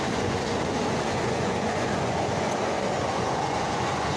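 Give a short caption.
An electric train running past close by.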